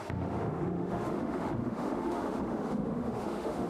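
Thunder: a sharp crack about a third of a second in that rolls into a long, low rumble, over the steady hiss of rain.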